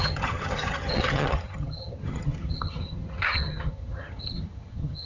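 A cricket chirping steadily, one short high chirp about every three-quarters of a second, over rustling noise and scattered clicks.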